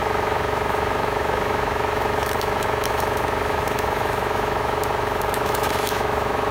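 Electric fan running with a steady motor hum. A run of faint light crackles comes in the middle.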